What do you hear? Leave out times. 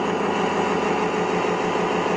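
Simulated diesel truck engine from the sound unit of a radio-controlled MAN truck, running steadily as the truck drives.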